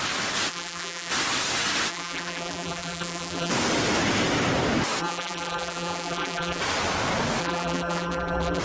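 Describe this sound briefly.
F/A-18's twin jet engines running at full power as a steady, loud rushing noise, held while the jet waits on the catapult for launch.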